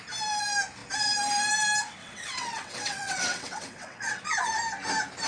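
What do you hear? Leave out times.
French bulldog puppies whining.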